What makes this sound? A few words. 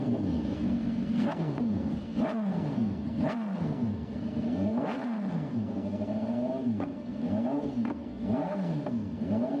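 motorcycle exhaust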